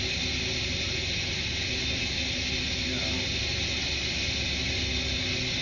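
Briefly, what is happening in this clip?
Bombardier Q400's Pratt & Whitney Canada PW150A turboprop engines running with a deep rumble and a steady high whine.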